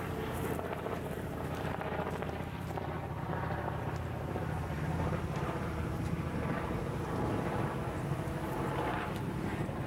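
Steady low hum of a car's engine and tyres, heard from inside the moving vehicle.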